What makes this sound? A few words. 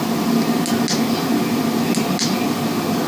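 clicking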